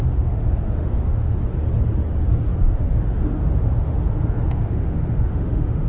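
Twin piston engines of a Cessna 414A Chancellor on approach, heard from a distance as a steady low drone.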